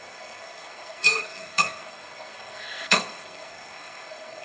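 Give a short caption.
Kitchen knife clinking against a ceramic plate while sliced food is set out on it: a few light clinks.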